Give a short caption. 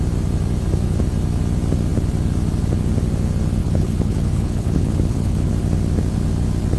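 Steady low rumbling drone with a constant hum and a faint hiss, unchanging throughout.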